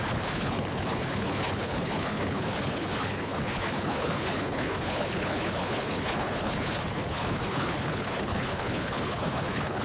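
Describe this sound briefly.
Wind buffeting a GoPro's microphone on a moving motorcycle, loud and unbroken, with a steady engine drone underneath.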